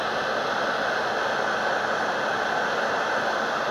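Heat gun running steadily, its fan blowing an even rush of hot air onto the end of a urethane belt to melt it for joining.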